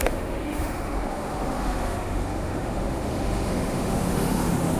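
Roadside traffic noise: passing vehicles and running engines as a steady rumble, with a couple of sharp clicks at the very start.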